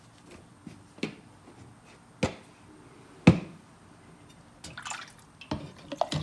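Ford flathead fuel pump in a wire dip basket going down into a can of carburetor cleaner: a few sharp metal knocks against the can. It is then lifted out, with liquid sloshing and dripping off it.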